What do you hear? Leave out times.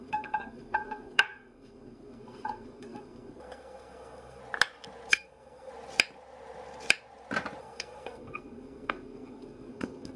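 Knife chopping onion and zucchini on a wooden cutting board: sharp knocks of the blade on the board, now single, now in quick runs, over a steady low hum.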